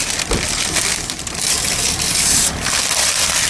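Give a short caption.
Masking paper and masking tape being pulled away and crumpled up by hand.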